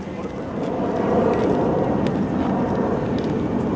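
A low, steady outdoor rumble that swells about a second in and holds, with faint murmuring voices under it.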